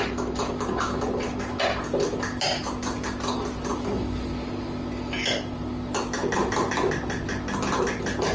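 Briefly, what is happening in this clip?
A fork beating batter by hand in a bowl, clattering against the bowl in fast runs of clicks with short pauses between, to break up lumps in the batter. A steady low hum runs underneath.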